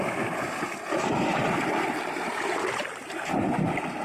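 Water splashing and sloshing as bamboo bell-shaped polo fish traps are plunged into and dragged through shallow water, with the loudest splashes about a second in and just before three and a half seconds in.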